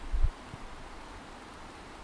Stepney Rd, Newcastle upon Tyne, UK - under railway bridge Stepney Rd
Walking Festival of Sound
13 October 2019
walk under railway bridge in ouseburn, distant sound of metro and raindrops.